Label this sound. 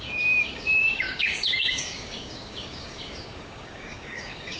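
bird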